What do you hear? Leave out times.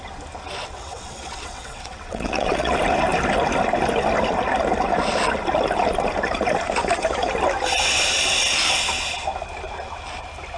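Scuba diver breathing through a regulator underwater.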